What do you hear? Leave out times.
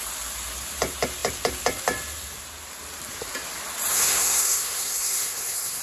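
Chicken and zucchini cooking with a faint steady sizzle in an enamelled steel pan while being stirred with a slotted spoon.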